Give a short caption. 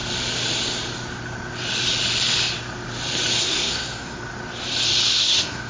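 A person breathing in and out close by: about three breaths, each a soft hissy inhale and exhale, over a faint steady hum.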